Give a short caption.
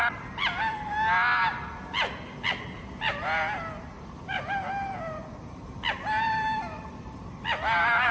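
Red fox calling: a series of short, high, hoarse yelping barks.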